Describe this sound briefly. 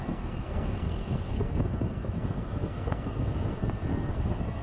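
Piaggio Beverly 300 scooter's single-cylinder engine running while riding, with heavy wind buffeting on the microphone.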